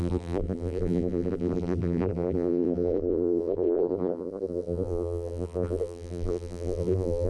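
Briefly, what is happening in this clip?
Ocean surf and whitewater churning around a camera in the water, going under and back out: muffled underwater rumble and gurgling with crackling splashes.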